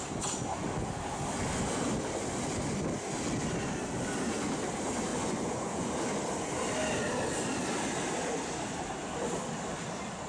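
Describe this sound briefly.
South Western Railway electric multiple-unit trains (Class 450 and Class 455) running along the platforms: a steady rumble of wheels on rail.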